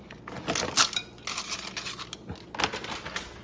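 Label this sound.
dried potato slices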